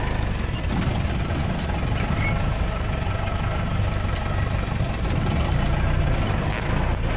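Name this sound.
vehicle engine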